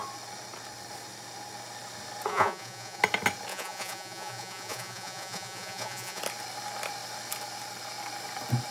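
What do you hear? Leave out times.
Scattered clicks, knocks and light clinks of objects being handled, over a faint steady hum.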